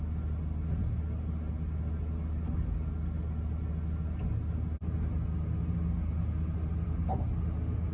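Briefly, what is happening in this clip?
A vehicle driving on the road.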